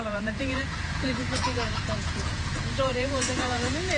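A woman talking in a steady run of speech, over a continuous low rumble.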